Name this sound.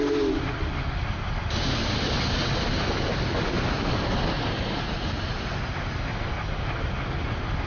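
steam locomotive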